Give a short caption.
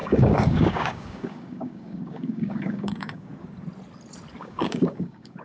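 Irregular knocks, bumps and rattles on a small fishing boat.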